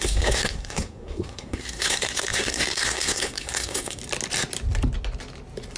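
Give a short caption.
Trading-card pack wrappers being torn open and crinkled by hand.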